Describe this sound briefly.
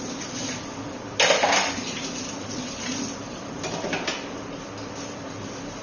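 Kitchen utensils and pots clattering.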